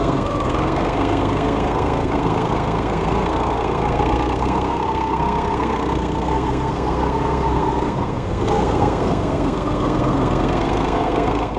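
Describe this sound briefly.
Go-kart engine running hard through a lap, its pitch dropping briefly several times into corners and climbing again as it accelerates out.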